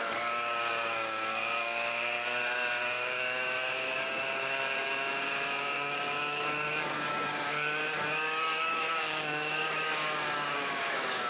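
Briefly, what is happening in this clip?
Go-kart engine at full throttle heard from on board.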